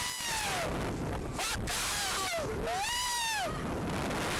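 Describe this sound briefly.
Riders screaming on a fairground thrill ride.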